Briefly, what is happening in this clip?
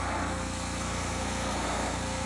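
Pressure washer running steadily.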